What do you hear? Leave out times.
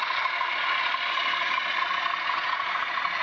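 OO gauge model train running round the layout.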